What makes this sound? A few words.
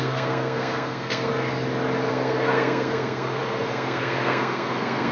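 machine hum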